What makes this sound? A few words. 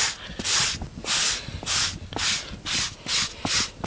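pet-hair remover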